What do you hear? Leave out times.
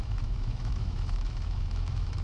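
Steady low rumble of a BMW M140i xDrive's engine and road noise, heard from inside the cabin while it is driven slowly.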